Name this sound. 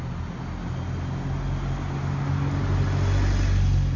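traffic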